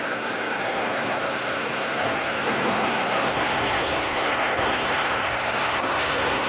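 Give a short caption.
Fiber laser tube cutting machine running.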